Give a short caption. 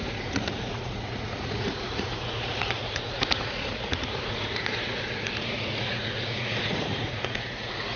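Rolling noise from a hand-pushed HO-scale model flat car carrying a camera along model railroad track.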